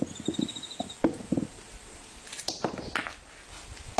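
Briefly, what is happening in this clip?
A monkey pounding a stone against a wooden log.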